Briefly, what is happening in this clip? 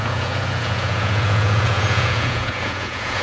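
Zetor tractor's diesel engine running steadily under load while pulling a plough through stubble.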